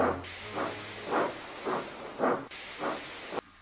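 Steam locomotive chuffing at a steady pace of about two puffs a second over a faint hiss; it cuts off suddenly near the end.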